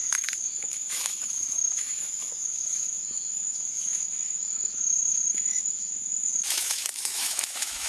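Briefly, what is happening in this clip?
Night insects trilling in one steady high-pitched tone.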